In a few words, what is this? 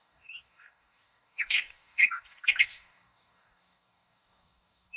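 bird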